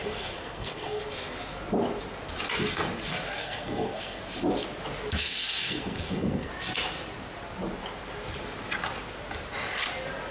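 Cut-out magazine pictures being slid, lifted and pressed down on a sheet of paper on a tabletop: scattered paper rustles and soft taps, with one longer, louder sliding rustle about halfway through.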